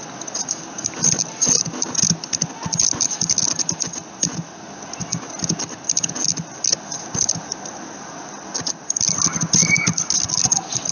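Typing on a computer keyboard: quick runs of keystroke clicks, thinning out briefly about two-thirds of the way through before picking up again.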